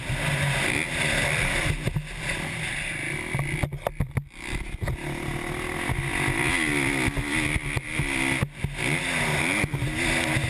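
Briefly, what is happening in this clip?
KTM 350 SX-F's single-cylinder four-stroke engine heard from the rider's helmet camera, revving up and dropping back again and again as he accelerates, shifts and brakes.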